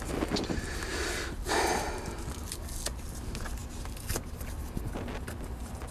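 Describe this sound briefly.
Hands working a wiring harness and its plastic connectors: a few sharp clicks.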